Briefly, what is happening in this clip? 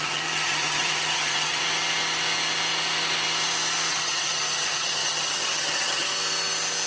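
Homemade horizontal belt grinder running free: a 3/4 HP DC motor drives a 2 x 48 inch abrasive belt around its spools, giving a steady hum with a hiss from the belt.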